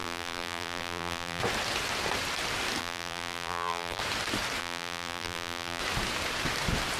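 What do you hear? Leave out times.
Steady rain falling outside a rock overhang, an even hiss with scattered sharp drip-like taps.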